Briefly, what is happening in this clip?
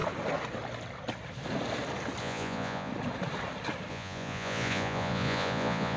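Floodwater splashing and sloshing around a wading Asian elephant, with wind on the microphone.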